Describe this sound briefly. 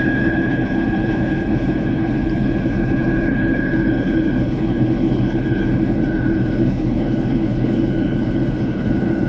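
Cabin noise of a Boeing 767-300ER in flight: the steady sound of the jet engines and rushing air heard from a window seat beside the wing, with a high engine whine that slowly falls in pitch.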